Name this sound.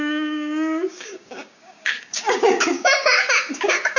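humming voice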